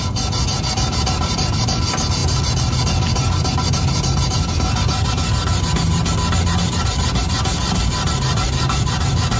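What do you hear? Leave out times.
Fine 0000 steel wool scrubbing carbon soot off a chrome exhaust tip trim on an Acura ZDX, a steady back-and-forth rubbing against the metal.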